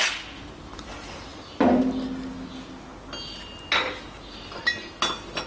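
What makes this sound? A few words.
spray can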